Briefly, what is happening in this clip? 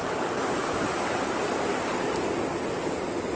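Ocean surf breaking and washing up a sandy beach, a steady rushing noise, with wind on the microphone.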